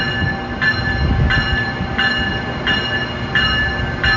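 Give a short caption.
Pair of Amtrak ACS-64 electric locomotives running light at slow speed, their bell ringing steadily over and over. Under the bell is a low electrical hum, with occasional low thumps as the wheels cross rail joints and switches.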